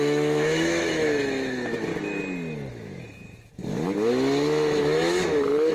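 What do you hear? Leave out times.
Snowmobile engine running under throttle, its pitch rising and falling over and over as the rider works the throttle.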